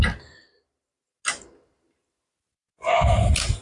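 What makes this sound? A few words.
impact driver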